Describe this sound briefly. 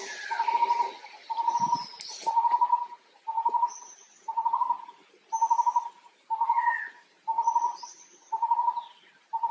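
Birds calling outdoors.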